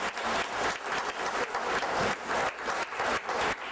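Audience applauding: many hands clapping, loud and steady.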